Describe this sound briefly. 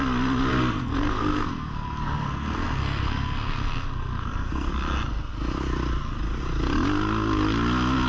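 Husqvarna FC 450 motocross bike's single-cylinder four-stroke engine, heard from on the bike, revving up and dropping off over and over as it is ridden at speed.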